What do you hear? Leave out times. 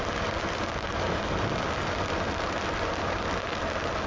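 Heavy trucks, Volvo FH and Scania tractor units, running in a slow queue: a steady, unbroken diesel rumble with no revving.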